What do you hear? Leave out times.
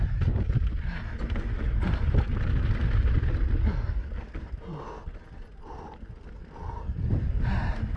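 Mountain bike descending a rocky dirt trail: a steady rumble of tyres over stones and wind on the mic, with the chain and frame rattling and the rear hub ratcheting in quick clicks.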